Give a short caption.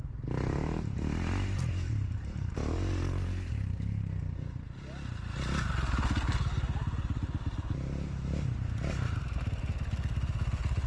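Dirt bike engine running and revving as it is ridden, its pitch rising and falling with the throttle.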